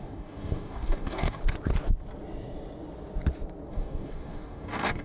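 Handling noise while landing a small crucian carp on a float rod: a quick run of clicks and knocks about one and a half seconds in, then a short rustling burst and a thump near the end as the fish flaps in the hand, over wind noise on the microphone.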